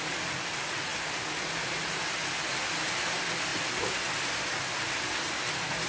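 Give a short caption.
Steady, even rushing noise.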